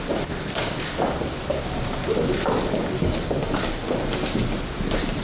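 Footsteps of hard-soled shoes and boots on a polished stone floor as several people walk past in a line: an irregular run of sharp clacks, about two a second.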